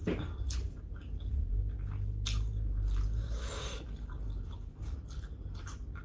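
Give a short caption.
Close-miked chewing of a mouthful of rice and saucy eggplant, with wet mouth clicks and smacks coming irregularly throughout, over a low rumble.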